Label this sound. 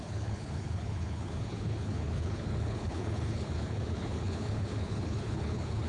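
aircraft engine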